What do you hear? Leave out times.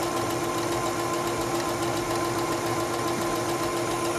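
Singer Stylist 7258 computerized sewing machine running steadily as it sews a serpentine stitch at a narrowed stitch width: an even motor hum with the fast chatter of the needle.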